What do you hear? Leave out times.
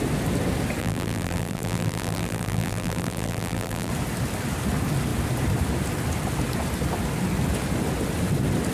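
Heavy rain pouring steadily, under a low rolling rumble of thunder that swells and fades several times.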